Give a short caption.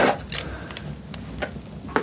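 Scattered light clicks and knocks from a wooden stick and cord being taken down off wall hooks and handled.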